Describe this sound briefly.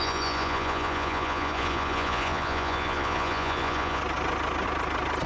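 Small electric gear motor of a homemade toy tractor running steadily as it drives, with a faint hum and a couple of light clicks. Birds chirp faintly now and then.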